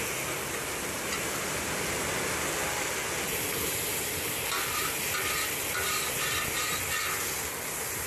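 Wahoo fillets sizzling in butter and oil on a large steel disc pan, with a metal spatula scraping and clicking against the pan in short strokes during the second half.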